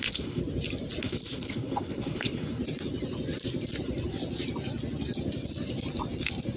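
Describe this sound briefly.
Dry grass and a fishing net rustling and crackling as hands pick small fish out of the net: scattered light clicks over a steady low rumble.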